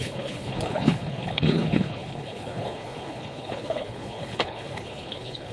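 Hands handling planed pallet-wood boards on the workbench, with a few dull wooden knocks, the clearest about a second in and just before two seconds in, over a steady low background rumble.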